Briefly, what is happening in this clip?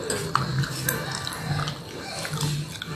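A person chewing food with the mouth close to the microphone: repeated wet mouth clicks and smacks over a slow chewing rhythm.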